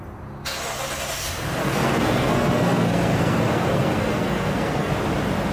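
A motor vehicle engine starting, with a sudden rush of noise about a second in, then building into a loud, steady run.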